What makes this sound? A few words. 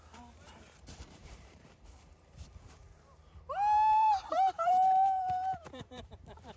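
woman squealing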